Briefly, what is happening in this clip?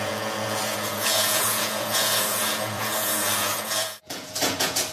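Brake shoe grinding machine running: a steady motor hum under a harsh, rasping grinding noise as brake shoes on a chain conveyor have their friction linings ground.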